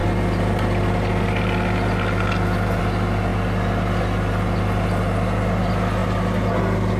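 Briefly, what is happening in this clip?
CASE tandem road roller's diesel engine running steadily with a low hum as the roller drives over fresh asphalt.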